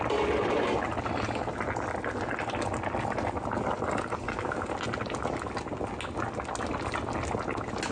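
A pot of greens soup bubbling at a steady boil. A single sharp click sounds near the end.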